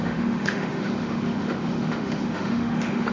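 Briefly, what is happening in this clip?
A person chewing a mouthful of rice, with a few faint scattered clicks, over a steady low hum.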